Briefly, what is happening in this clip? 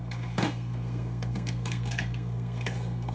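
Light plastic clicks and knocks as toy vehicles are handled and set down on a tabletop.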